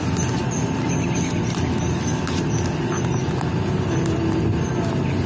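Plastic toy packaging with a cardboard header being worked open by hand: a few sharp clicks and light crinkling over steady outdoor background noise, with a faint high chirping repeating a few times a second.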